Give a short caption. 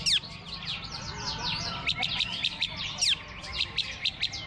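Several long-tailed shrikes (cendet) singing at once from their contest cages.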